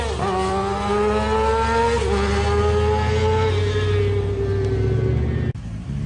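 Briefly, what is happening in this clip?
Drag-racing motorcycles and cars at full throttle, one pass after another. A low steady rumble gives way to engine notes climbing in pitch through several gear changes.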